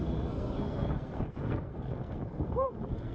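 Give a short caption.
Sur-Ron Light Bee X electric dirt bike ridden fast over bumpy grass.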